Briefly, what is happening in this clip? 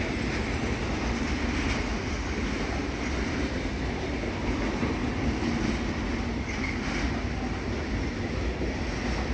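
Long container and trailer freight train rolling past, a steady loud noise of wagons running on the rails.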